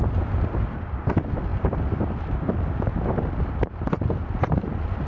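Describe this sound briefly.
Wind buffeting the microphone of a moving vehicle over a steady low road rumble.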